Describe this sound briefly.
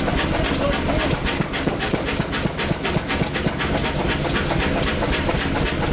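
1924 Chicago Pneumatic 50 horsepower diesel engine running steadily, with a continuous rapid knocking over a low rumble.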